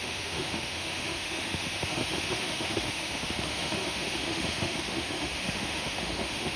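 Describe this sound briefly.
Ground fountain firework (a multicolour "volcano") burning with a steady hiss of spraying sparks.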